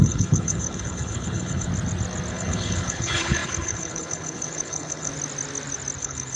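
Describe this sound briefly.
Thunder rolling low and uneven.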